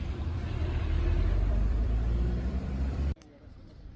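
Street traffic with a vehicle engine running close by: a steady low rumble that cuts off suddenly a little over three seconds in.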